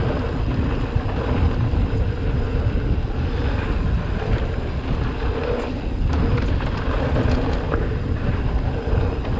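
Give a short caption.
Wind rushing over the microphone of a mountain bike ridden along a dirt trail, with the rumble of tyres and scattered clicks and rattles from the bike.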